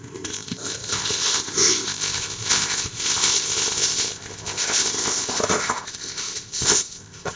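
Paper and plastic food wrapper crinkling and rustling close to the microphone, in irregular bursts. Near the end comes a short, pulsing laugh.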